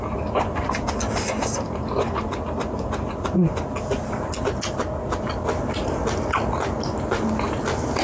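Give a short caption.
A person chewing and biting braised kimchi wrapped around rice, with many short wet smacks and crunches.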